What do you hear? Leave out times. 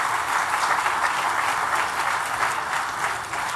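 Audience applauding.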